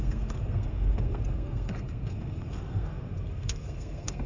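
Low rumble of a car heard from inside its cabin, with scattered light clicks and knocks.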